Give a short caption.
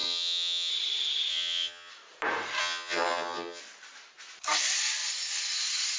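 Sliding miter saw cutting through spruce plywood.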